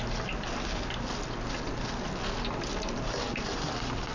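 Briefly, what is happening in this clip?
Food sizzling as it cooks: a steady hiss with scattered small crackles and pops.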